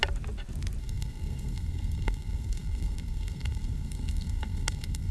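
Raw chicken being worked onto metal skewers over a wooden bowl: scattered light clicks and wet handling sounds over a steady low rumble, with a louder thump just under half a second in.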